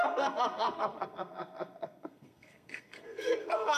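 Two young men laughing hard, in quick rhythmic bursts of laughter; it dies down about halfway through, then breaks out loudly again near the end.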